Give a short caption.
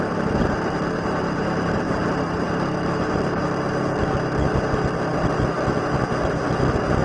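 Motorcycle engine running steadily while riding, heard from on the bike with road and wind noise.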